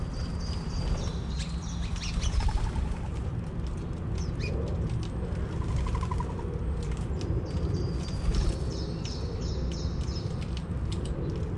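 Backyard birdsong: a small songbird sings two phrases of high whistled notes stepping in pitch, each a second or two long, one near the start and one about eight seconds in. They sit over a steady low hum, with scattered light clicks and two soft low thumps.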